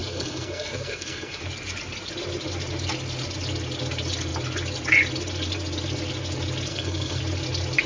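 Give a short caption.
Bathroom sink tap running.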